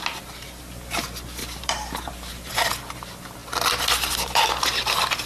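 Thin white cardboard packaging insert handled and unfolded by hand: scattered light taps and clicks at first, then busier rustling and crinkling of the card from about four seconds in.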